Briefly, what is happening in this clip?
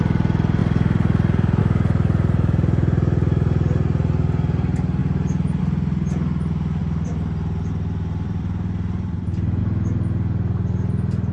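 Small tractor's engine running steadily.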